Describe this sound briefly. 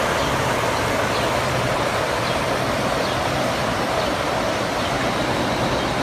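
Floodwater rushing steadily across and beside a flooded road, a continuous noise of fast-running water.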